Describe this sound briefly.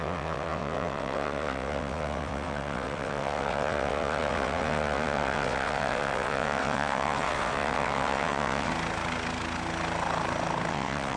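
Bell 427 twin-turbine helicopter descending to land, its rotor and engine noise growing steadily louder as it comes down into a low hover.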